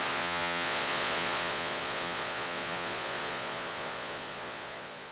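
Ocean surf breaking on a rocky shore: a steady rush of waves and spray, slowly fading out.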